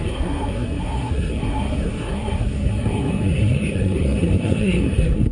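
Wind buffeting the microphone during paraglider flight, with a variometer sounding short, evenly spaced beeps, a little over one a second, that stop just before three and a half seconds in. The beeping is the vario's climb tone, the sign that the glider is rising in lift.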